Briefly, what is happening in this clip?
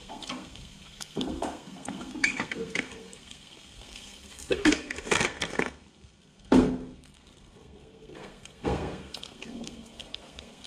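Noodles being stir-fried in a wok: a spatula stirs and scrapes the pan in irregular strokes over a light frying sizzle.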